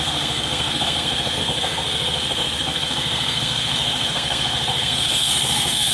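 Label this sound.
band saw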